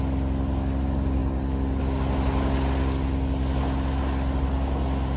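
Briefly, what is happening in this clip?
A boat's engine running steadily, a low even drone with a hum of several tones.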